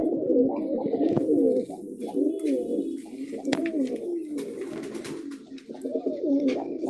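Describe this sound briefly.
Many domestic pigeons cooing at once in a breeding loft.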